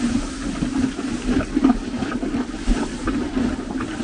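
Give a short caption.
Horses chewing hay close up: a steady, irregular crunching and rustling of dry hay as they pull and grind it at a metal feeder.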